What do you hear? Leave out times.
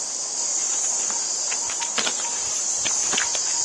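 Insect chorus.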